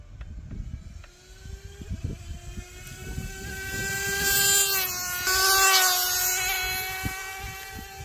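Traxxas 4-Tec nitro RC car's small nitro engine at full throttle on a speed run: a high-pitched whine that climbs in pitch as the car accelerates. It is loudest about four and a half to five and a half seconds in as the car goes by, then holds its pitch and fades a little.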